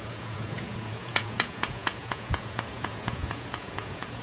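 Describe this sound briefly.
Fingernails tapping quickly on a hard plastic toy case.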